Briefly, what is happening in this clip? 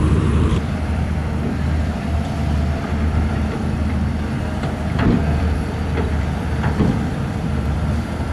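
Diesel engines of heavy earthmoving machines running.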